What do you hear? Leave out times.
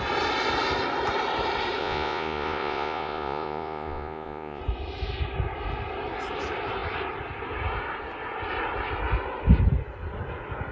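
Turbine of a Tomahawk L-39 radio-controlled model jet, flying past.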